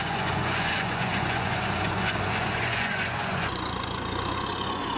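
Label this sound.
tractor engine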